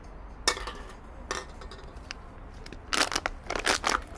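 Thin plastic water bottle crushed and crinkled in the hands, in short crackling bursts: one about a second in, another at about a second and a half, then a longer run of crinkling near the end.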